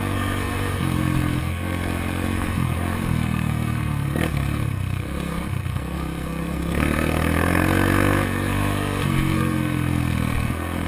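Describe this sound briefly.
Dirt bike engine running on a trail ride, its revs rising and falling again and again with the throttle and gear changes.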